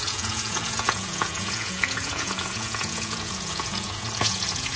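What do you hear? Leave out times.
Whole turmeric-marinated Indian mackerel deep-frying in hot oil.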